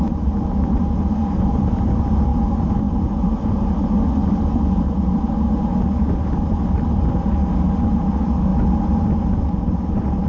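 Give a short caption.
Wind rushing over a bike-mounted camera's microphone and road-bike tyres rolling on asphalt at speed: a steady low rumble with a faint steady hum.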